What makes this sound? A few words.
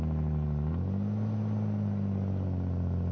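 car engine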